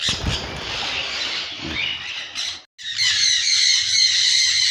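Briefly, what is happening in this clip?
Sun conures squawking and screeching. A harsh burst comes first.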